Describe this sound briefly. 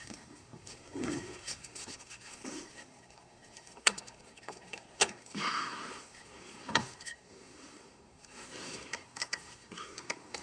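Scattered metallic clicks, taps and rubbing as a ratchet works the tensioner and a new serpentine belt is seated on the pulleys of an Audi A8's belt drive.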